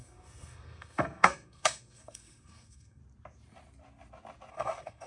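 Three sharp knocks on a wooden board as a leather belt is handled. Near the end, a series of short rasping scrapes as a Benchmade Claymore's D2 blade slices through the genuine leather.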